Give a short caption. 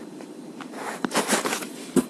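Inside a car driving through floodwater: scattered knocks and a short beep.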